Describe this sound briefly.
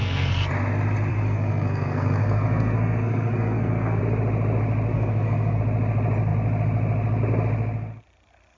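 Massey 50 tractor engine running steadily while its three-point-hitch loader dumps soil.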